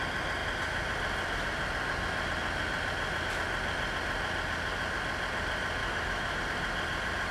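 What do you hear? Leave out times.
JR 701 series electric train standing at the platform with its on-board equipment running: a steady low hum under a constant high-pitched whine.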